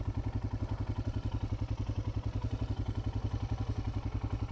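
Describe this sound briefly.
Royal Enfield Himalayan's single-cylinder engine idling close to the microphone.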